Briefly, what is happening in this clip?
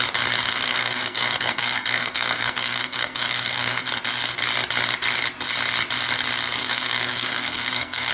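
Cheap Harbor Freight wire-feed welder running a bead on heavy-walled steel pipe and angle iron: a steady crackling sizzle of the arc with brief breaks.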